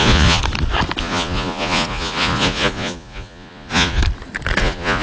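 Plastic soft-bait pouch crinkling and rustling as fingers work it open and handle it to get a soft-plastic lure out, in quick irregular crackles with a short lull about three seconds in.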